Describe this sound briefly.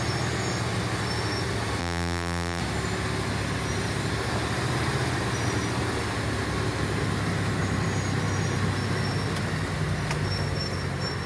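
MAN TGS 6x6 truck's diesel engine running steadily, heard inside the cab, under the rumble of tyres on a gravel road.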